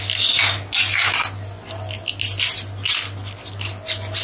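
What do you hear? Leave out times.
A thin plastic pry card is worked under the edge of a Huawei Y7 Prime's glued display to separate the screen from the phone's frame.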